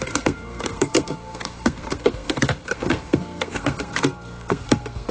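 Cat clawing a corrugated cardboard scratcher: quick, irregular scratchy clicks that die away near the end.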